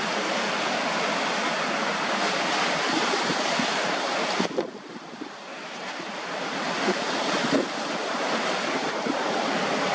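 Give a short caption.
Steady rush of wind over the microphone mixed with choppy harbour water whipped into whitecaps.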